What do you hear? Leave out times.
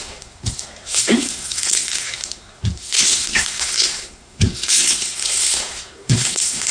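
Thin plastic cover film on a diamond painting canvas crinkling and rustling in irregular bursts as hands pull it back from the glue and smooth it down.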